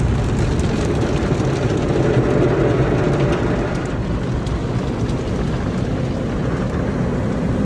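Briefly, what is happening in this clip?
Automatic car wash heard from inside the car.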